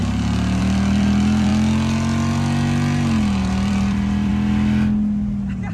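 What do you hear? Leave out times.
Drag-racing V8 engines.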